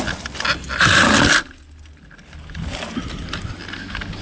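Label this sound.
chainsaw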